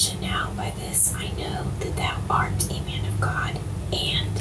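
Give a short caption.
Soft, close whispering of someone reading aloud, in short phrases with pauses, the s sounds crisp and hissing.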